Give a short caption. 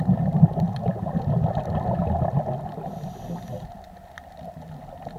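Scuba diver's breathing heard underwater.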